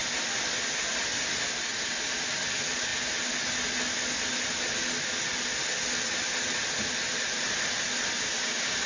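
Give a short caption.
TGQ 160 multi-blade saw stone cutting machine sawing through a stone block under a cooling water spray: a loud, steady hiss of the blades cutting stone.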